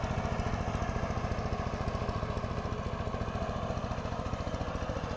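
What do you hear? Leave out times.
Single-cylinder diesel engine of a two-wheeled power tiller running steadily under load as it tills wet paddy mud, a rapid, even chugging that stays at one speed throughout.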